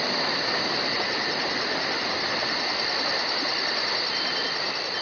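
Steady chorus of chirping crickets: a high trill pulsing about five times a second over an even hiss.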